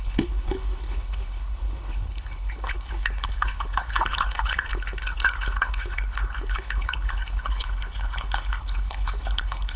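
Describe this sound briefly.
Water bubbling in a small pot of eggs on a portable butane camp stove, with dense crackling pops of the boil over a steady low hum.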